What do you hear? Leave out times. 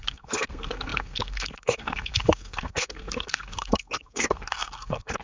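Close-miked eating of soft fruit jelly: a spoon scraping on a ceramic bowl, with wet squishing, slurping and chewing of the jelly, packed into a quick, unbroken run of small clicks and squelches as if sped up.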